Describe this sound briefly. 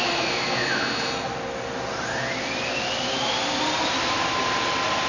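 Okuma Crown L1420 CNC turning center running: a motor whine rises, holds and falls in pitch several times over steady machine noise.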